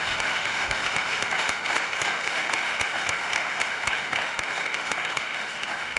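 Crowd applauding: many people clapping steadily, beginning to die down near the end.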